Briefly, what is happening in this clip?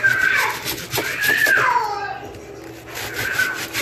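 An onion being peeled and cut with gloved hands: dry onion skin crackling and rubbing in several short spells of rapid ticking. Faint, high-pitched cries can be heard in the background.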